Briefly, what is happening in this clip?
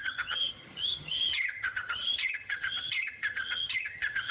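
Grey francolin calling loudly.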